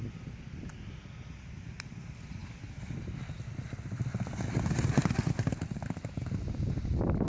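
Hoofbeats of two racehorses galloping on a sand training track, growing louder as they approach and loudest about four and a half to five and a half seconds in as they pass close by.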